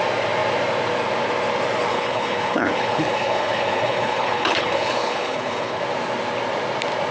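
Steady hum of a running electric fan, with one short sharp click about four and a half seconds in.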